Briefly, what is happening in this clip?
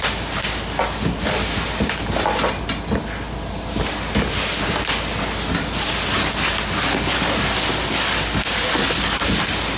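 Light handling noise of ironing denim: scattered small knocks and rustles as a dry iron and hands move over the fabric.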